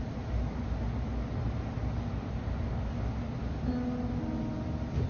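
City bus in motion: steady engine and road rumble heard from inside the cabin, with a brief whine about three and a half seconds in.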